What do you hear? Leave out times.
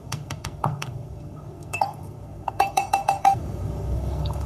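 Making a protein shake at a kitchen counter.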